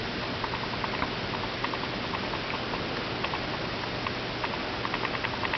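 Cockatiel grinding its beak: soft, irregular clicks in short quick runs, the sound of a relaxed, contented bird.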